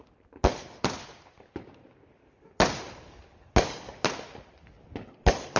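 Aerial fireworks bursting overhead: about ten sharp bangs in quick, uneven succession, each with a short fading tail, two of them softer than the rest.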